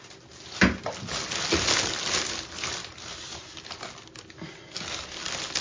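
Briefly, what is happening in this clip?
Clear plastic sheeting crinkling and rustling as it is handled.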